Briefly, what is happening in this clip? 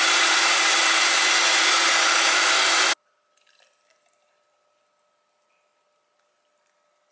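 Countertop blender running at full speed, blending a smoothie of fruit, kale and fresh ginger.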